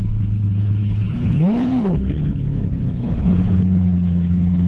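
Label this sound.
car engine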